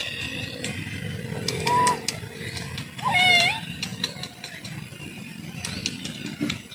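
Young kitten meowing twice: a short, faint meow about one and a half seconds in, then a longer, louder meow that dips and rises in pitch about three seconds in.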